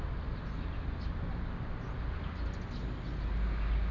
大武漁港環港路, Dawu Township - Beside the fishing port
Beside the fishing port, birds sound, Traffic sound
Binaural recordings, Sony PCM D100+ Soundman OKM II